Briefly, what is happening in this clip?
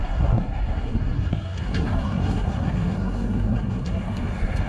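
A small boat's outboard motor running steadily under way, with a heavy low rumble and scattered clicks and knocks.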